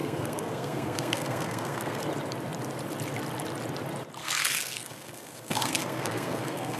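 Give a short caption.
Sea water washing and trickling among shoreline rocks in a steady low wash, with a few short hissy splashes.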